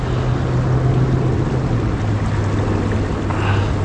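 Flowing river water making a steady rushing noise, with a steady low hum underneath that dips slightly in pitch about halfway through.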